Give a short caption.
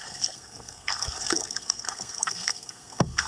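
Kayak paddle strokes: the blades of a double-bladed paddle dipping and pulling through river water in an uneven series of splashes and drips.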